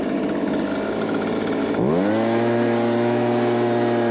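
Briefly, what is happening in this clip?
Handheld leaf blower running at full throttle with a steady whine.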